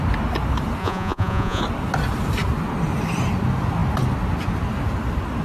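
Outdoor parking-lot background noise: a steady low rumble with several short, sharp clicks, most of them in the first half.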